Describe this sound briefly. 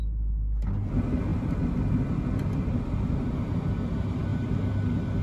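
Beko condenser tumble dryer starting a drying cycle.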